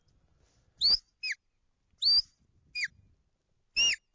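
A shepherd's whistle sounding a run of about seven short, sharp notes, some rising then dropping and some falling, with brief gaps between. These are the handler's whistle commands to a border collie fetching sheep.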